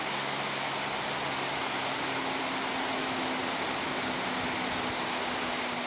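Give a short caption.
Water falling steadily down a partly frozen waterfall: an even, unbroken rushing noise.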